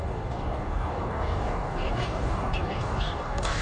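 Steady outdoor background noise picked up by a live field microphone: an even low rumble and hiss with no rhythm, with a few faint distant voices in the second half.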